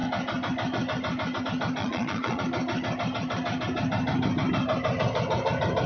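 Outrigger fishing boat's engine running steadily, a fast, even pulsing with a steady hum.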